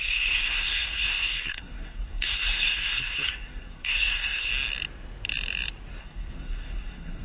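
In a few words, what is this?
fishing reel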